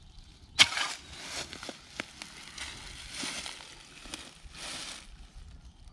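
A clatter of split wooden sticks dropped onto the woodland floor about half a second in, followed by rustling of dry leaf litter as someone kneels and shifts on it.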